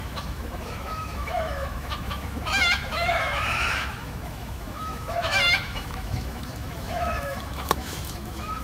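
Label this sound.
chicken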